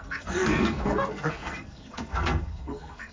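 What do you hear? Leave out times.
Chickens clucking and milling about, with scattered short knocks throughout.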